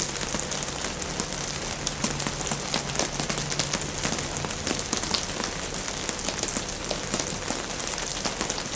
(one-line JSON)
{"title": "Mooste Estonia, rain on ice on snow", "date": "2011-01-17 17:07:00", "description": "terrible weather, rain on ice on snow", "latitude": "58.16", "longitude": "27.19", "altitude": "50", "timezone": "Europe/Berlin"}